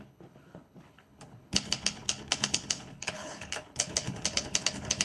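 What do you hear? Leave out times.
1945 Olympia Progress portable manual typewriter being typed on fast: quick runs of type bars striking the platen, broken by a few short pauses.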